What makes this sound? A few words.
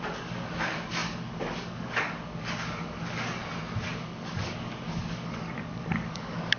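exercise breathing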